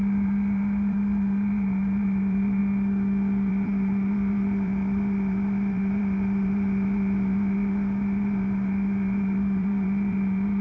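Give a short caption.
Electric motor and propeller of a Bixler RC plane running at a steady throttle in flight, picked up by the onboard camera: a constant droning whine that holds one pitch.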